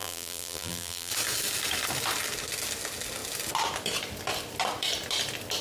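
Food sizzling in a frying pan on a gas stove, with a utensil stirring in the pan. In the second half come a run of sharp clicks and knocks of the utensil against the pan.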